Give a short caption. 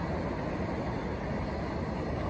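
Goods train of tank wagons running past on the rails.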